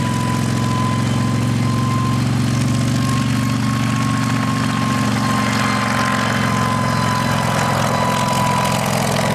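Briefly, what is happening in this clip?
Kamov Ka-26 helicopter running, its two nine-cylinder radial piston engines and coaxial rotors giving a steady drone.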